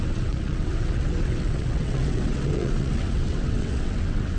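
Diesel engine of a large roadside construction machine running steadily, a low drone, with a fainter hiss of rain and wet street traffic behind it.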